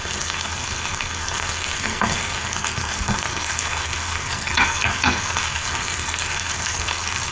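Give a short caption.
Prawns sizzling in a buttery tomato sauce in a nonstick wok, a steady frying hiss, while a wooden spatula stirs them with frequent taps and scrapes on the pan.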